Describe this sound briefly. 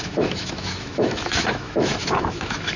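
Paper and thin card rustling and crinkling in irregular short bursts as a printed receipt is drawn out of its card folder and unfolded.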